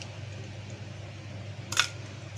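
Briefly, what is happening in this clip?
Egg being cracked into a steel mixing bowl.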